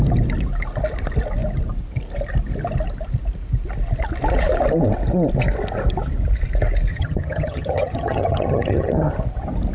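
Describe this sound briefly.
Muffled underwater sound through a submerged GoPro HD Hero 2 in its waterproof housing: a steady low rumble with gurgling and bubbling water.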